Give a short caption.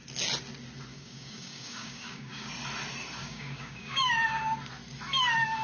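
A cat meowing over and over.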